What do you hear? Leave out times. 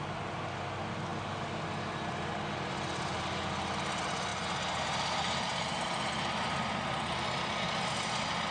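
Claas Jaguar 970 forage harvester's V8 engine running steadily under load while it chops millet, mixed with the engines of the tractors pulling trailers alongside it.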